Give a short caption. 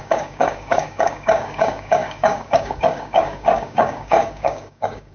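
Wooden pestle pounding a moist paste of nuts and seeds in a stone mortar.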